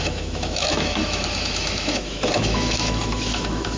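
Rotary telephone being dialled: quick runs of dial clicks, with a faint steady tone starting about two-thirds of the way through.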